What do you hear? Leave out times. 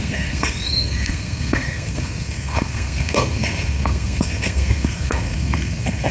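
Tennis balls struck with racquets in a fed drill.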